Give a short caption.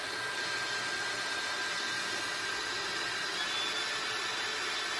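Cordless drill running steadily with a diamond bit grinding into a lava rock held under water.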